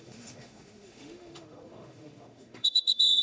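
Referee's whistle: a few quick short toots about two and a half seconds in, then one steady blast lasting most of a second. Faint voices of players and crowd lie underneath.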